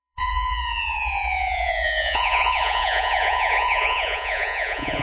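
Police siren: one slow falling wail, then a fast yelp warbling about three times a second. Near the end it cuts off into a steady hiss.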